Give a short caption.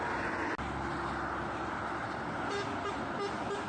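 Steady motorway traffic of lorries and cars passing below, with short truck air-horn toots cutting through.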